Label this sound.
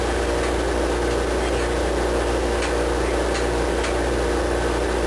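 hum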